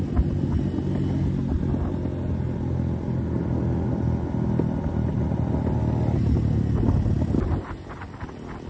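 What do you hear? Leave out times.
Motorcycle engine running under way, its pitch rising and falling with the throttle.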